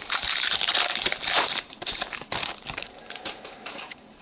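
A Panini Select football card pack wrapper being torn open and crinkled by hand. The crackling is loudest in the first two seconds, then thins to a few fainter crackles that die away.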